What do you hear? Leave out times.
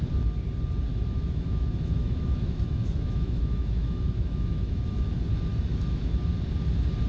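Cabin noise inside an Embraer 190 airliner descending on approach: a steady low rumble of its twin turbofan engines and the airflow past the fuselage.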